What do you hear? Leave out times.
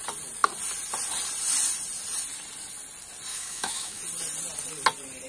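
Chicken sizzling in masala in a large wok while a metal ladle stirs it, with a steady frying hiss and a few sharp clinks of the ladle on the pan.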